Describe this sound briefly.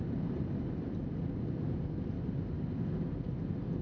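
Airbus A320 cabin noise on final approach: a steady rumble of the engines and rushing air.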